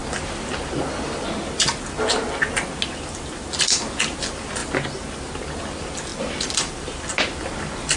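Red king crab leg shell cracking and snapping as it is broken apart by hand, heard as irregular sharp clicks a second or so apart, with some chewing between them.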